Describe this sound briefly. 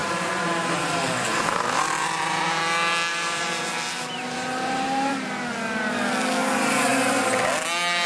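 Several liquid-cooled Chinese minimoto pocket bikes racing, their small two-stroke engines running at high revs. Their overlapping notes keep climbing and dropping in pitch as the bikes accelerate, slow and pass.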